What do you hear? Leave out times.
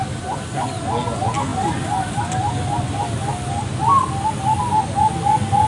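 Young zebra doves (perkutut) cooing from hanging cages.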